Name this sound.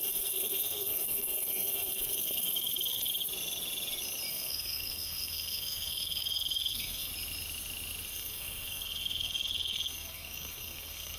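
crickets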